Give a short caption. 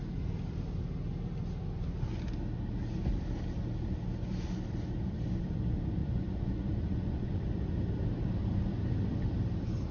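Mark VII soft-touch car wash heard from inside the car's cabin: a steady, muffled low rumble of the machine's brushes and water spray working over the car.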